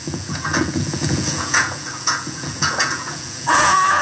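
A series of knocks and clatter over a low rumble, then a short loud shout near the end.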